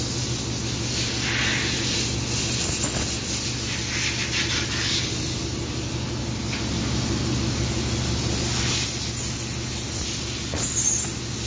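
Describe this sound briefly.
Steady machinery noise of a ship's engine room: a constant low hum under a loud, even hiss, with occasional brief handling rustles.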